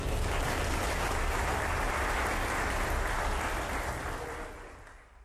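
Audience applause, a dense even clapping that swells in, holds, and fades away near the end.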